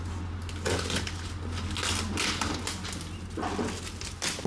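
Cardboard box flaps and a plastic bag rustling and crinkling as things are pulled from the box, in several short bursts, the loudest a little past two seconds in and near the end, over a steady low hum.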